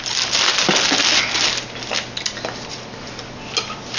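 Plastic packaging crinkling and rustling as a folded T-shirt is pulled out of it. The crinkling is densest in the first second or so, then thins to a few light rustles and ticks.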